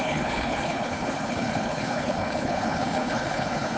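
A steady whirring hum with several faint, steady high tones held over it.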